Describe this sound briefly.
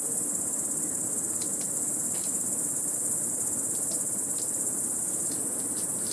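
Cicadas singing in an intense, dense chorus, a continuous high-pitched buzz that swells and drops in level a few times.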